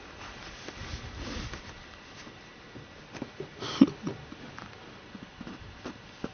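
Handling noise: light rustling and scattered small taps as a soft toy train and the camera are moved about in the hand, with one sharper knock about four seconds in.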